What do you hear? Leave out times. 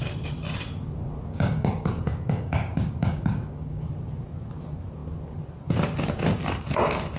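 Serrated bread knife sawing back and forth through a loaf of focaccia on a wooden cutting board, in three runs of rapid strokes.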